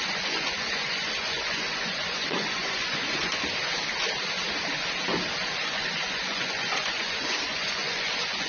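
Wood cooking fire under a pan, with a steady hiss and a few scattered crackling pops.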